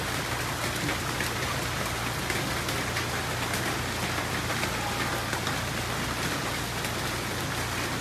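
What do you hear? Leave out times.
Steady rain falling on running water and leaves.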